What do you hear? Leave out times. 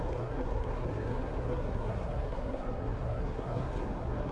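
Motorcycle on the move: a steady engine drone under constant road and air rush.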